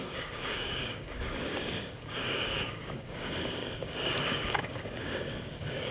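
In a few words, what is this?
footsteps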